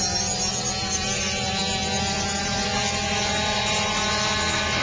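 Dirt bike engine running steadily, its pitch rising slightly during the first second and then holding.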